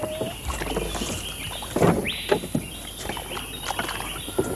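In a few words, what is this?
water splash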